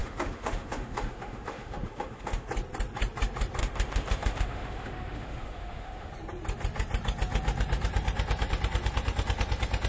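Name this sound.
tractor engine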